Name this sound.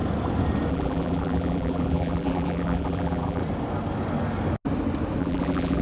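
wind noise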